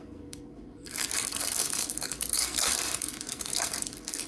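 Snack cake wrapper being crinkled and torn open, starting about half a second in, loudest in one sharp crackle about two and a half seconds in.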